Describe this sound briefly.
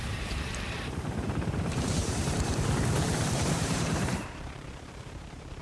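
Helicopter rotors and engines running with a fast steady chop and heavy low rumble.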